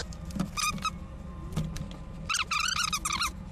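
High-pitched squeaking in two bouts: a short squeak about a second in, then a longer run of wavering, warbling squeaks lasting about a second near the end.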